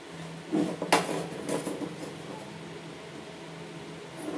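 Steel rulers clinking and knocking against each other and the wooden workbench as they are handled and laid down: a few sharp clicks in the first two seconds and a softer knock near the end.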